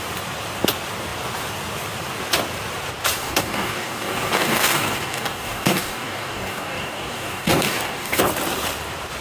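A knife chopping into a banana plant: a series of sharp, irregularly spaced chops, the loudest about seven and a half seconds in, with a longer rustle of leaves about four and a half seconds in.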